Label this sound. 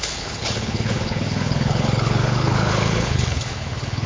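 engine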